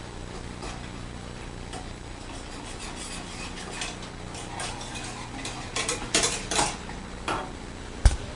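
Metal whisk stirring pudding in a pot, scraping and clinking in uneven strokes that grow busier in the second half, with one sharp knock about a second before the end. A steady low hum runs underneath.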